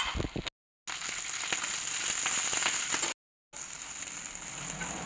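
Slit okra sizzling in hot oil in a wok as it is tipped in, with a few light clatters of the pieces and plate at the start, then a steady frying sizzle. The sound cuts out twice, briefly.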